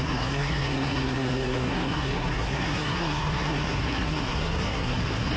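Two-stroke racing kart engine running at high revs, loud and continuous, its pitch wavering up and down slightly as the throttle varies.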